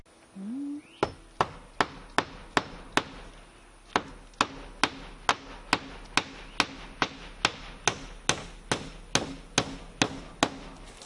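Hammer driving nails to fasten a newly set window into its wall opening: a steady run of sharp blows, two or three a second, with a short pause about three and a half seconds in, stopping near the end.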